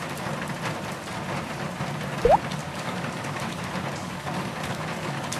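Steady rain and wind noise. About two seconds in comes a short rising squeak with a low thump.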